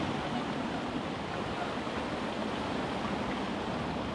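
Fountain water rushing and splashing as a steady, even noise with no separate events.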